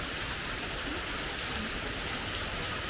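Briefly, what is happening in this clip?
Steady rain falling, with a few separate drops clicking on a surface.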